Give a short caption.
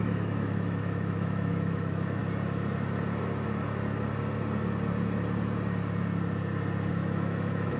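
Side-by-side UTV engine running steadily while driving on the trail.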